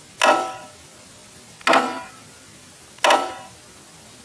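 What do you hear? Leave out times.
A clock ticking slowly.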